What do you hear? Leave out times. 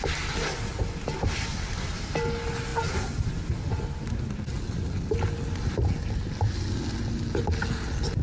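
Spaghetti and vegetables frying and sizzling in a large metal pot as they are stirred, with the utensil now and then knocking sharply against the pot.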